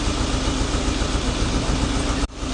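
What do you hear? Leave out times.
Tractor engine idling steadily.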